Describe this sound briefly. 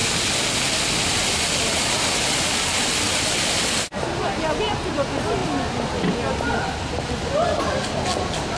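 Dozens of ground-level fountain jets splashing onto stone paving: a steady hiss of falling water.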